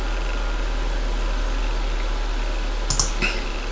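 A single mouse click about three seconds in, clicking through a Windows setup screen, over a steady low hum.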